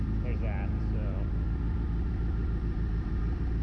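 1985 Nissan 720's Z24 four-cylinder engine running just after starting, its idle uneven with irregular beats: a misfire.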